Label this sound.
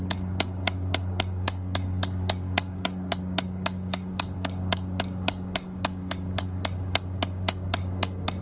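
practice pad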